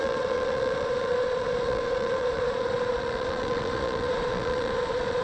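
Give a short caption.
Brushless motors of an ADS Spanky FPV quadcopter (four SunnySky X2204 2300KV motors on 5x3 props) in flight, picked up by the onboard camera: a loud steady whine with several overtones, its pitch wavering slightly.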